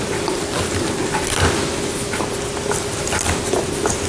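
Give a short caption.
Kitchen scissors snipping through fennel stalks.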